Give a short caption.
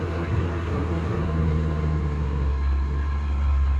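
Heavily loaded diesel cargo truck grinding slowly up a steep grade at low revs, its engine running steadily and growing louder as it comes near.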